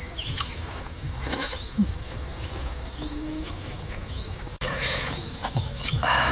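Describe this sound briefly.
Insects, crickets or cicadas, singing a steady, high-pitched drone.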